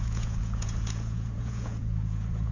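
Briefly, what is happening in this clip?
A heavy machine's engine running steadily at a constant speed, a low even hum that slowly gets a little quieter.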